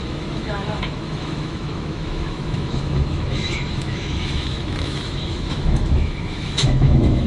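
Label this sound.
train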